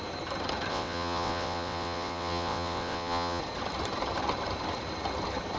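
Milling machine running with its end mill cutting away the Acme thread on an internal threading-tool blank, down to the center line. A steady machining noise with a thin high whine and scattered sharp ticks, picking up slightly shortly after the start.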